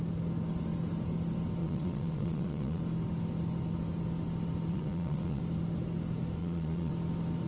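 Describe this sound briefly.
Boeing 777-200ER jet engines heard inside the cabin during the climb after takeoff: a loud, unchanging roar with a steady low hum and a faint steady higher whine over it.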